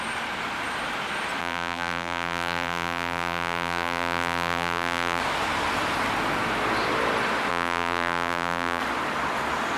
Great Northern Mall, Belfast, UK - Great Victoria Street
Recording of suitcase traveller, groups chatting, vehicles passing, taxi stalling/driving away, footsteps, pedestrian cross lights, a phone ringing in a vehicle, child talk, emergency vehicle distant siren.